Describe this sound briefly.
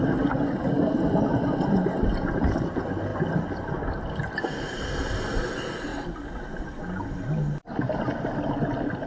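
Scuba diver breathing underwater through a regulator.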